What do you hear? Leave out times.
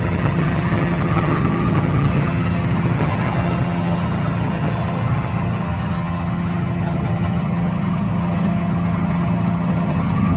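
Gas-powered vibratory plate compactor running steadily while it compacts a gravel base, its small engine and vibrating steel plate making a constant low hum.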